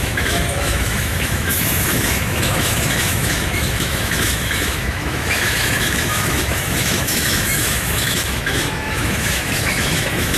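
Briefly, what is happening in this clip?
Freight train cars rolling past at steady speed: a continuous rumble of steel wheels on rail, with a few brief high wheel squeals.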